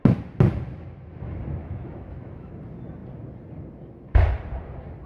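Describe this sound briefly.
Aerial firework shells bursting overhead: about eleven sharp booms, some in quick runs of two or three, each trailing off in a rolling echo.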